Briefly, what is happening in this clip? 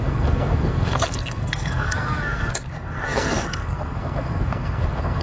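A person slurping noodles and chewing.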